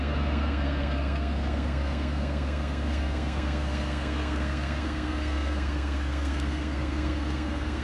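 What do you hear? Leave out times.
A heavily loaded log truck's engine running steadily under load as it crawls up a muddy slope, a constant low drone.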